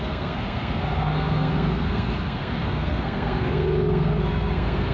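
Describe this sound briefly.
A motor running steadily.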